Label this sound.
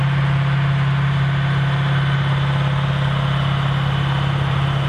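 tractor engine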